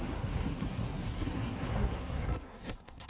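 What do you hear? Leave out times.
DJI Phantom 2 quadcopter's motors and carbon fiber propellers whining steadily while it hovers, heard from its own on-board camera.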